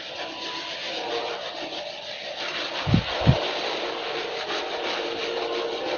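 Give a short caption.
A crayon scribbling quickly back and forth on paper, lightly shading a large area, a steady scratchy rubbing made of many short strokes.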